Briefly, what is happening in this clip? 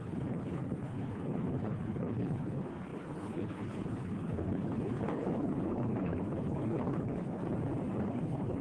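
Wind buffeting the microphone over steady engine and road noise, recorded from a moving vehicle in traffic behind a bus.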